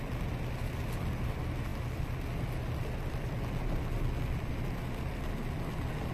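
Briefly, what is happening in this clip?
Bus running along a wet road, heard from inside the cabin: a steady low rumble of engine and road noise with the hiss of tyres on wet tarmac.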